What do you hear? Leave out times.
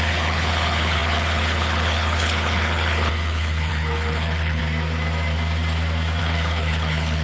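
An engine running steadily.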